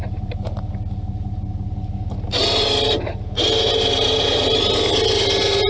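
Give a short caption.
12-volt electric winch on a Harbor Freight truck crane running under load.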